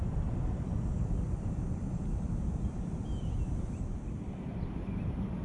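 Steady low outdoor rumble, like distant traffic or wind on the microphone, with a faint short high chirp about three seconds in.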